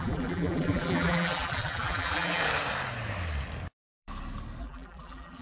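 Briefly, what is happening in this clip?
Volvo XC70 pushing through muddy, water-filled ruts close by: engine running under load with tyres churning mud and water, a splashing hiss building as the car passes, and the engine note falling.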